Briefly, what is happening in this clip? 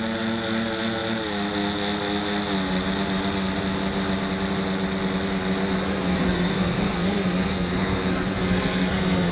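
Tricopter's brushless motors and propellers whining steadily, heard from on board the craft.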